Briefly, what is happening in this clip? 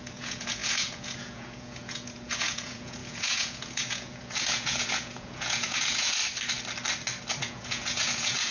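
A plastic speedcube being turned fast by hand.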